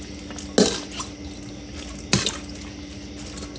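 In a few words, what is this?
scoop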